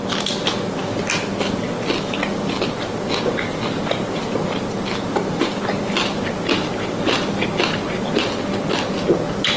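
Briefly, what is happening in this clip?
Close-up crunching and chewing of crispy deep-fried salted pork knuckle.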